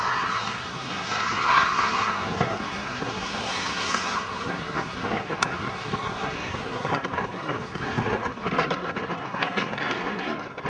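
Car engine running hard as the car is driven at speed through an autocross cone course.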